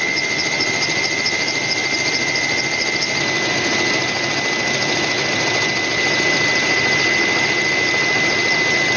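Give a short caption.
Steady engine roar of a turbine aircraft heard from on board, with a constant high whine over it.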